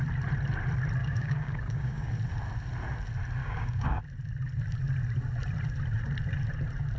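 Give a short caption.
Underwater ambient sound picked up through a camera's waterproof housing.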